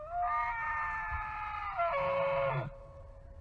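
Bull elk bugling: one long call that glides up into a high, steady whistle, then steps down in pitch with a low rough tone beneath it and cuts off about two and a half seconds in.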